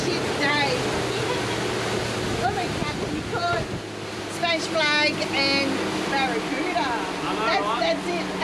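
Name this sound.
motorboat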